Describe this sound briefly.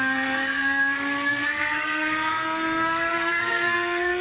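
Recording of the old Sea Lion's whistle blowing one long, continuous blast that slides slowly upward in pitch.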